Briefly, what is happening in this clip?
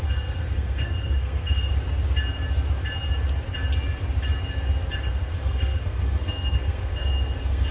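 Amtrak GE P42DC diesel locomotives pulling past slowly, a heavy steady engine rumble.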